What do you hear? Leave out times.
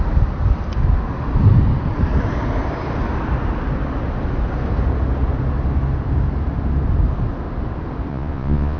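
Steady road-traffic rumble.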